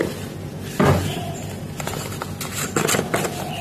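Scattered light clicks and knocks of kitchen utensils and seasoning containers being handled, the loudest a single knock about a second in and a cluster of small clicks around three seconds.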